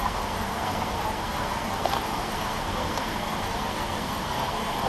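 Steady wind rumbling on the microphone with lapping water, and a few faint small splashes or ticks from the water and tackle as a hooked carp is played close to the bank.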